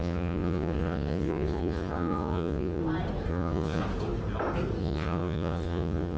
Haymarket NSW, Australia - Chinese dumpling restaurant
Sitting down to a lunch of some dumplings. Recorded with Olympus LS-12